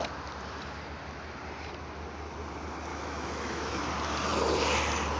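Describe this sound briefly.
Longboard wheels rolling over asphalt as a crouching rider passes close by.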